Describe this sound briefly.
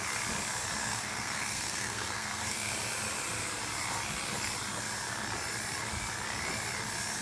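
Electric pet clippers running with a steady hiss.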